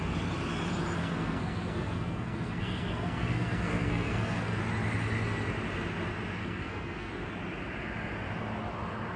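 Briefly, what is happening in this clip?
Steady roadside traffic noise from cars and other vehicles passing on a highway.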